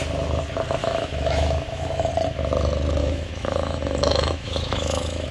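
A cat purring up close as it is stroked: a steady low rumbling purr, with a few brief rustles.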